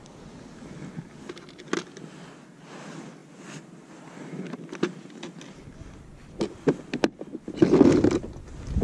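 Scattered plastic clicks and knocks of a clear plastic tackle box on wooden dock planks as a soft-plastic lure is picked out and the lid is closed, with fabric rustle from fleece mittens. A louder burst of rustling noise comes about eight seconds in.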